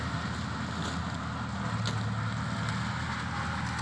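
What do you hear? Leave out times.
Sugarcane harvester's diesel engine running steadily under load, with the clatter of the machine and a few sharp clicks from the cane handling.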